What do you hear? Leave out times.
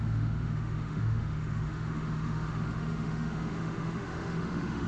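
Old diesel tractor engine running steadily.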